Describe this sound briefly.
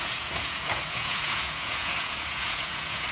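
Instant ramen noodles sizzling in olive oil in a small black pot on a gas burner while they are stirred and tossed with chopsticks: a steady frying hiss with a few sharp clicks of chopsticks against the pot.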